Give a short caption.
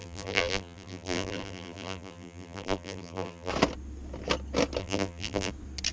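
A utensil clinking and scraping against a small metal can of pâté cat food and a paper plate as the food is dished out.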